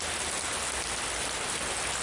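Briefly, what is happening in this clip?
Heavy rain falling steadily in a forest: a dense, even hiss dotted with many small ticks of individual drops.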